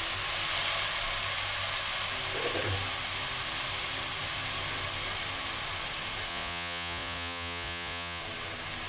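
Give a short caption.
Chopped green onions, added wet after washing, sizzling steadily in hot oil in a steel kadhai, the sizzle slowly easing.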